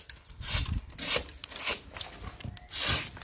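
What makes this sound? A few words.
broom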